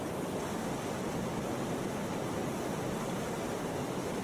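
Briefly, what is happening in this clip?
An ice-cold mountain river rushing steadily nearby, its water noise even and unbroken.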